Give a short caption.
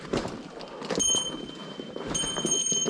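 Hiking boots stepping on loose, crumbly rock and gravel, an uneven run of crunches and knocks.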